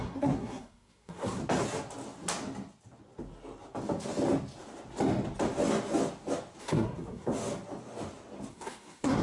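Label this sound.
pry bar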